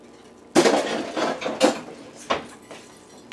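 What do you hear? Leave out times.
Metal utensil clinking and scraping against a glass mixing bowl as a liquid egg-and-milk mixture is whisked by hand.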